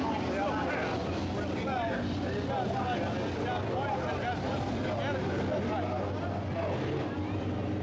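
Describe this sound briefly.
Race car engines running at a steady pitch, a constant low drone, with people talking nearby over it.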